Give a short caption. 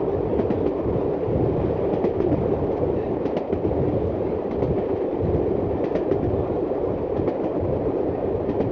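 Passenger train running at speed, heard from an open carriage window: a steady, loud rumble of wheels and running gear with wind buffeting the microphone, and faint clicks from the rail joints.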